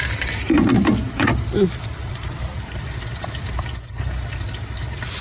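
Glass pot lid set down on a pot of frying pork and beef, clanking a few times about a second in, then the meat sizzling quietly under the lid; the sizzle grows louder near the end.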